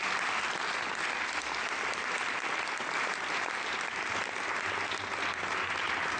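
Audience applauding, a steady mass of hand claps.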